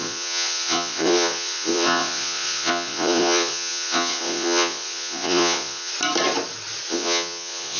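A spatula stirring and scraping thick grated-carrot halwa around a steel pot, in strokes about once a second, some with a short squeal off the metal. Hot desi ghee sizzles underneath.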